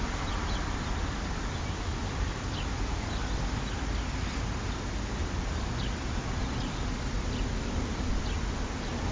Weimar, Deutschland - nordOstPunkt
SeaM (Studio fuer elektroakustische Musik) klangorte - nordPunkt